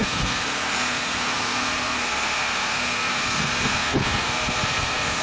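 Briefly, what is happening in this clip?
Large fire truck's engine running at low speed as it inches through a tight turn, heard from a distance as a steady rumble mixed with street hum.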